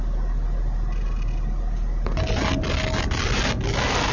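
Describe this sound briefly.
A steady low rumble with a few faint clicks.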